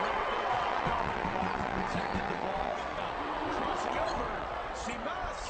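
Basketball arena crowd noise that dies down over the first few seconds, with sneakers squeaking on the hardwood court and a basketball bouncing, the squeaks thickest near the end.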